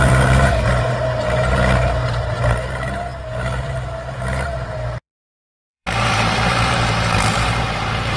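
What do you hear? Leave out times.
Farm tractor diesel engines running under load while pulling disc tillers through dry soil, a steady engine drone.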